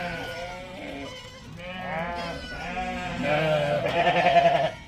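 Sheep bleating: several calls one after another, the longest and loudest about three and a half to four and a half seconds in, with a quavering pitch.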